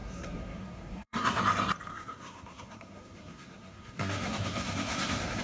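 Teeth being brushed with a manual toothbrush: quick back-and-forth scrubbing of bristles on teeth. It comes in a short spell after a cut about a second in, then runs steadily from about four seconds in.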